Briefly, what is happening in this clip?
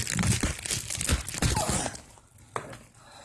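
Bubble-wrap and plastic packaging crinkling, crackling and tearing as it is handled and pulled open. It comes in two dense spells.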